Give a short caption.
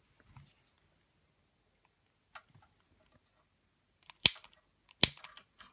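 A long-nosed utility lighter clicking as it is fired into the two burners under the toy steam engine's boilers.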